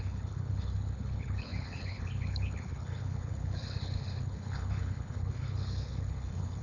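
Insects calling: a steady high-pitched drone, with a shorter buzzing call repeating every couple of seconds, over a steady low rumble.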